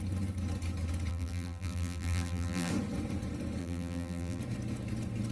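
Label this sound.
car engine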